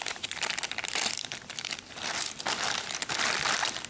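Small clear zip-top plastic bag of mounting screws crinkling in irregular bursts as gloved hands handle it, loudest near the end.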